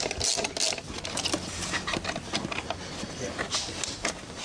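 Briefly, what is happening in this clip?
Ratchet and extension turning the 10 mm nut on a fuse-box power terminal: runs of rapid clicking in two spells, with scattered clicks and rattles of tools and plastic parts.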